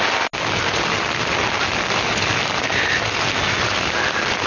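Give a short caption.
Steady rain falling, a dense even hiss that drops out briefly a few times.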